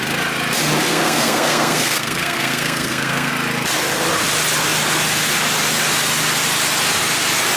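Pressure washer spraying water with a loud, steady hiss over the machine's steady hum. The spray cuts off suddenly near the end, leaving the pressure washer running.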